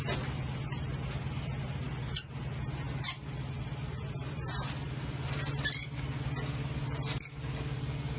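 Semi-truck diesel engine idling steadily close by, a constant low hum, with a few scattered knocks and clicks over it.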